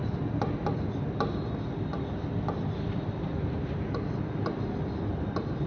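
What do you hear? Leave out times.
Stylus tapping and scraping on the glass of an interactive display as someone writes by hand, with irregular sharp clicks at each stroke, over a steady low room hum.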